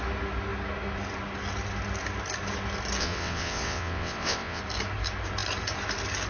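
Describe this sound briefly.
Small scissors fussy-cutting around a printed paper image: faint, irregular snips and paper rustling over a low steady hum.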